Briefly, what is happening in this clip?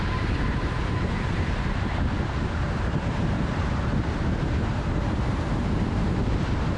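Car driving at highway speed on a wet road: steady tyre and road noise with wind, heard through the windshield from inside the car.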